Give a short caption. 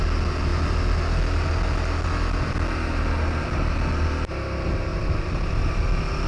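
Adventure motorcycle engine running at road speed, its note rising and falling a little with the throttle through the curves, under a steady rush of wind noise.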